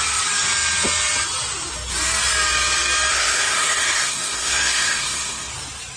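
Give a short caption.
Handheld electric drill boring a hole through a steel knife blank: a steady motor whine over the hiss of the bit cutting.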